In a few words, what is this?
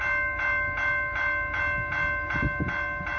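crossing bell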